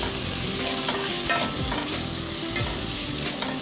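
Raw rice grains frying with browned onion in a pot, stirred with a spoon: a steady sizzle with small scrapes and clicks of the spoon against the pot.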